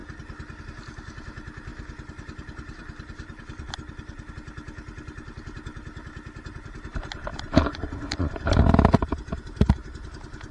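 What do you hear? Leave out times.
Motorized outrigger boat's engine running steadily under way.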